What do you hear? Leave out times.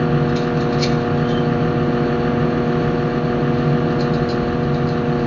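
Wheel loader's diesel engine running steadily, heard from inside the cab, as a drone that holds one pitch throughout.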